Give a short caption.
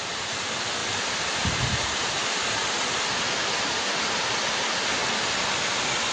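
Waterfall pouring over rock.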